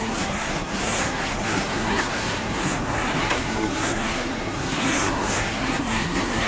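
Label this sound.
whiteboard eraser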